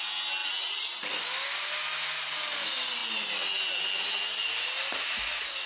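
Mafell KSS 300 plunge circular saw, with its 900-watt motor, running and cutting a compound mitre through a softwood board along its guide track, the whine wavering in pitch as the blade takes the wood. A sharp click near the end.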